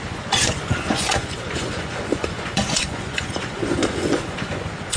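A person eating, with chewing and mouth noises and several sharp clicks. There is a slurp from a spoon about four seconds in.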